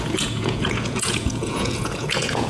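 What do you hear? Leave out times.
Close-miked eating: chewing and wet mouth sounds, with chopsticks clicking and tapping irregularly against ceramic plates and bowls.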